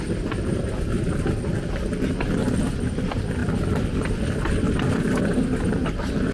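Footsteps walking on a paved lane, a regular series of sharp steps over a low rumble of wind and handling on a handheld camera's microphone. The rumble stops suddenly near the end.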